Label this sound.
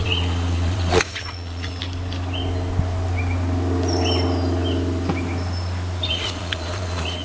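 golf club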